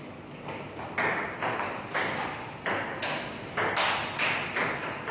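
Table tennis rally: the celluloid-type ball clicking off the paddles and bouncing on the table, a quick series of sharp clicks at about two a second.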